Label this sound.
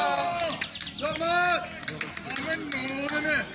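cricket players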